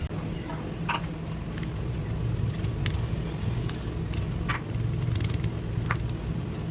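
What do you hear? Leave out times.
Stone pestle pounding garlic cloves in a stone mortar.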